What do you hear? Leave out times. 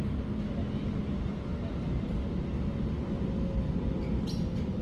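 Steady rumble and hiss of an SMRT R151 metro train running, heard from inside the car, with a faint motor whine falling slowly in pitch as the train slows for the next station.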